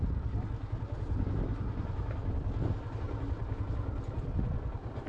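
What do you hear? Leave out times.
Motorcycle engine idling with an even low thudding.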